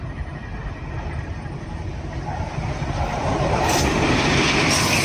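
KTM Class 24 diesel locomotive running, its low rumble growing louder as it approaches. From about three seconds in it passes close with its coaches, and the wheels clatter on the rails.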